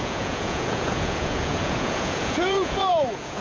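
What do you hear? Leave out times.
Whitewater rapids rushing around an inflatable raft, with wind on the microphone.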